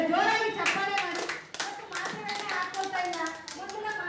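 A small group applauding, irregular hand claps for about two and a half seconds, starting about a second in. A woman's voice through a microphone comes before the clapping and carries on under it.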